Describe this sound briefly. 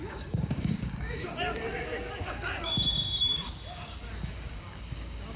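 Football being played: players and coaches shouting across the pitch, with a few sharp thuds of the ball being kicked.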